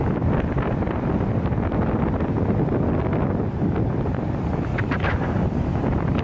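Wind buffeting the microphone over a steady rush of road traffic.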